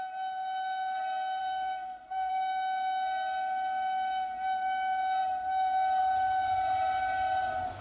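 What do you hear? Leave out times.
WAP7 electric locomotive's horn sounding one long, loud single-tone blast with a few short breaks.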